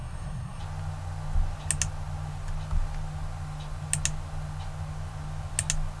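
Computer mouse button clicks: four short clicks about two seconds apart, each a quick double tick, over a low steady hum.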